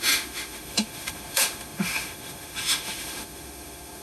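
A few light clicks and knocks from a drink bottle and mug being handled and set down. The loudest is a single sharp click about one and a half seconds in.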